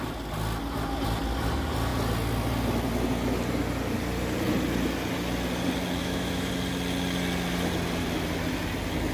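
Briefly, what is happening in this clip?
Two diesel tractors, a Swaraj 960 and a Mahindra, running at high revs under heavy load as they pull against each other tail to tail in a tug-of-war.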